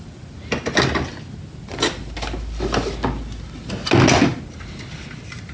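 Loose hard-plastic parts of a 1977 Micronauts Battle Cruiser toy clattering and knocking against each other and the cardboard box as they are picked up and moved about, with the loudest knock just after four seconds in.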